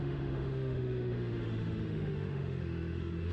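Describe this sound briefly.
Pit bike's small single-cylinder engine revving up and down as it is ridden hard over rough grassy ground, the pitch rising and falling again and again.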